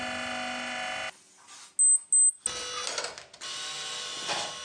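Hydraulic butt fusion welding machine running with a steady whine that cuts out about a second in. Two short, loud high beeps follow, and then the machine sound comes back.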